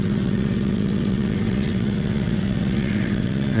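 A steady low mechanical hum with an even, fine pulse, holding at one level throughout.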